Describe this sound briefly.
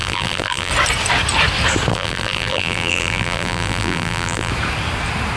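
Puppies playing.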